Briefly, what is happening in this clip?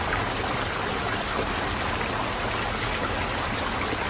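Running water of a stream: a steady, even rush that does not change.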